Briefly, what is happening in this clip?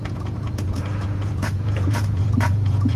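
Plastic power button of a dead CRT television clicking irregularly as it is pressed again and again, with no response from the set, over a steady low hum.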